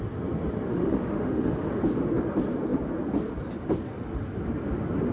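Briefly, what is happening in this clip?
South Western Railway electric passenger train passing close by: a steady loud rumble of wheels on rails, with irregular sharp clicks as the wheels cross rail joints.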